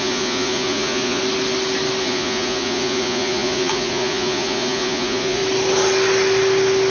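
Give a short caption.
Hoover PowerMax canister vacuum cleaner running with a steady motor whine.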